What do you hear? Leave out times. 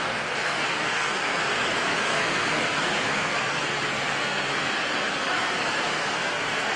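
Steady, even rushing noise with no distinct events, like surf or wind in the open air.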